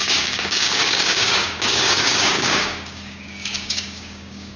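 Packing tape being ripped off a cardboard box: two long tearing rips of about a second each, followed by a few light crinkles.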